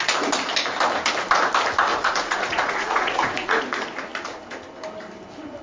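Audience applauding, starting just after the start and dying away about three and a half to four and a half seconds in.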